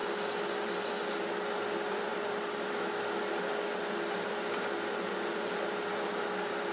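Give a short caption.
Wood lathe spinning a hard oak blank while a turning tool cuts it down to diameter: a steady scraping hiss of the tool on the wood over the lathe's hum.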